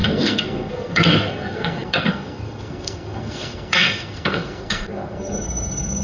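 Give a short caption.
A large stainless steel mixer bowl clanking and knocking as it is seated on a commercial planetary mixer and the beater is fitted.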